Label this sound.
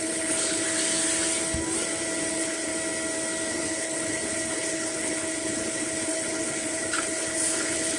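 vacuum cleaner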